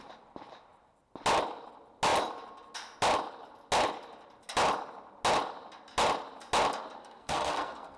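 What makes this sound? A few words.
pistol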